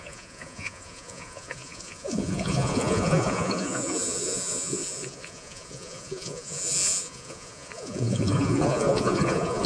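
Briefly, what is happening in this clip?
Scuba breathing through a regulator underwater.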